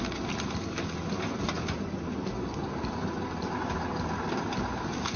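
Heavy off-road truck's engine running steadily under load as it pushes through a jam of logs and snow.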